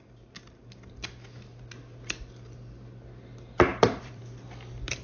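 Trading card being slid into a rigid plastic top loader and handled on a table: scattered small clicks and plastic taps, with two sharper knocks about four seconds in.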